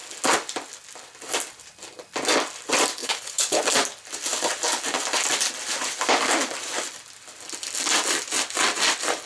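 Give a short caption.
Clear plastic packing wrap being handled, crumpled and pulled apart by hand, making irregular bursts of crinkling and crackling with short pauses.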